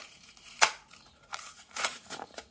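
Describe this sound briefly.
Clear plastic blister of a Hot Wheels toy-car blister card being peeled and torn off its cardboard backing by hand: irregular crinkling and sharp plastic crackles.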